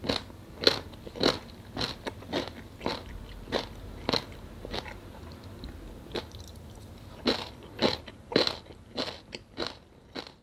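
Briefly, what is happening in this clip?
Crunchy chewing of seokbakji, chunky radish kimchi made from crisp, firm radish.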